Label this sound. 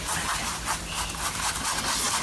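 paintbrush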